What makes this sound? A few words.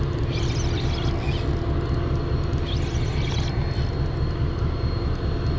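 engine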